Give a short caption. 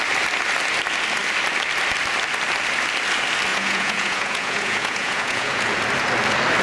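Audience applauding.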